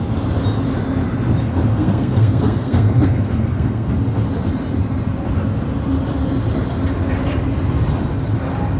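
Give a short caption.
Norfolk Southern double-stack intermodal freight cars rolling past over a grade crossing, wheels clattering on the rails with a steady low hum, the train braking as it comes down the grade.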